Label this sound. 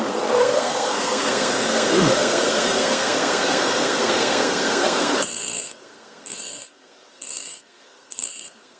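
bench grinder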